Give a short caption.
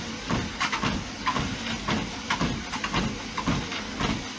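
Fitnord 200 home treadmill running steadily, its motor hum under regular footfalls on the moving belt.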